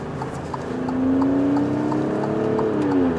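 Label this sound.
car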